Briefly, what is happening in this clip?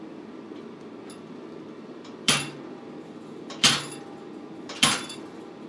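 A thin hot chisel driven into a red-hot half-inch steel plate on an anvil, cutting in a line along its edge.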